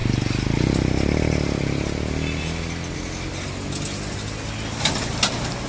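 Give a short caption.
Highway traffic going by: heavy trucks, buses and cars.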